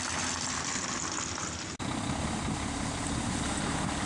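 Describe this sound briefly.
A large box truck drives past on a slush-covered road, engine running and tyres hissing through the slush.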